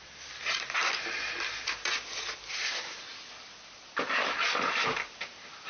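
Rustling and light knocks of sticker sheets being handled and sorted through, in two spells: from about a second in to about three seconds, and again around four to five seconds.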